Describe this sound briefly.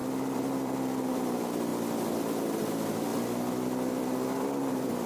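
Rotax 582 two-stroke engine of an ultralight aircraft running at low power on the ground, its pitch wavering.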